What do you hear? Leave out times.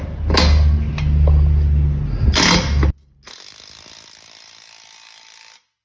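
Cordless electric ratchet running as it tightens the clamps down.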